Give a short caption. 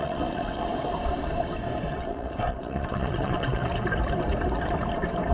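Underwater sound of scuba breathing through a regulator.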